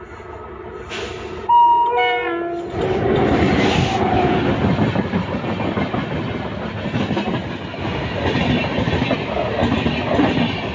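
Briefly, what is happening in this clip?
Indian Railways passenger train with an electric locomotive: a short horn blast as it approaches.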